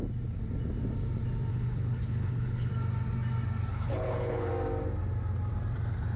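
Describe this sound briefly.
Nathan K5HL five-chime air horn on a BNSF ES44C4 diesel locomotive sounding four blasts, long, long, short, long: the standard grade-crossing signal.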